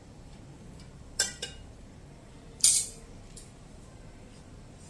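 A few sharp clinks of a steel spoon against metal kitchenware: a pair about a second in and the loudest, brightest one about two and a half seconds in.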